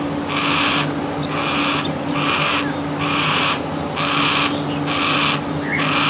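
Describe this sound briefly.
A young yellow-tailed black cockatoo begging for food.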